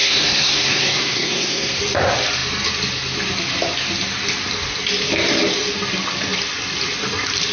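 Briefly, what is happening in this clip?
Electric toothbrush buzzing against the teeth.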